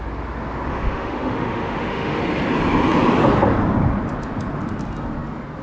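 A motor vehicle passing by on the road. Its noise swells to a peak about three seconds in, then fades.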